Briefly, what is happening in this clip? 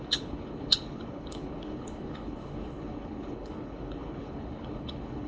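Close-up eating sounds of someone chewing fried food with the mouth.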